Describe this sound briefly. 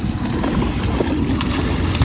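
Wind rumbling steadily on the microphone.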